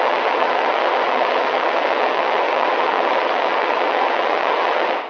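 Mountain stream rushing over rocks: a steady, even water rush that fades out just before the end.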